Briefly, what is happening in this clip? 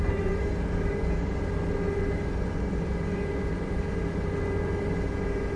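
Diesel engine of a skid steer loader with a grapple bucket running steadily, with a steady high tone over the engine.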